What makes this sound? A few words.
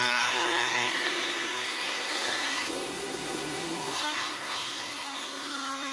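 thickness planer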